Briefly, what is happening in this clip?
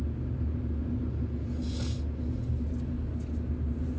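Steady engine and road rumble of a car being driven, heard from inside the cabin.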